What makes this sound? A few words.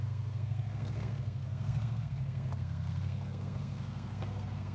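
jeep engine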